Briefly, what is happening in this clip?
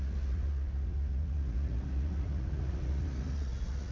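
A car's engine and tyre rumble, heard from inside the cabin while driving. It is a steady low drone.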